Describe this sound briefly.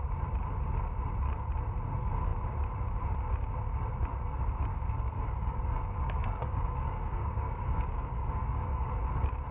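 Wind buffeting the microphone of a bicycle-mounted action camera while riding.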